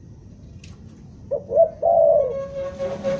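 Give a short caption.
Spotted dove (tekukur) cooing.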